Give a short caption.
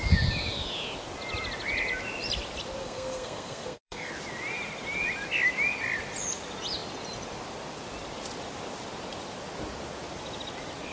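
Small birds singing short, high, twittering phrases on and off over a steady outdoor background hiss.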